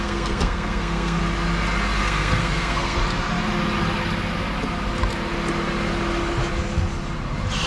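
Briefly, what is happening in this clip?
Refuse truck's diesel engine running steadily.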